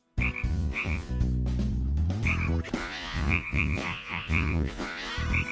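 Deep, repeated frog croaking, starting about half a second in and continuing in a steady run of croaks.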